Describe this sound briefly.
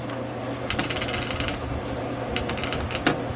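Close-miked eating: chewing and lip-smacking with wet mouth clicks as rice and pork are eaten by hand.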